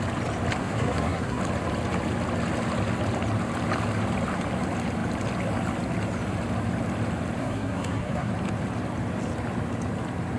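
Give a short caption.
Yamaha 250 outboard on a Century center-console boat running steadily at low speed, a low hum over a wash of water and wind.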